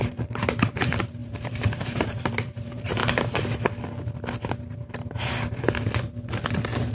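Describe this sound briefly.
A strip of paper being folded and creased by hand: continual rustling and crinkling, with many short sharp strokes as the folds are pressed down.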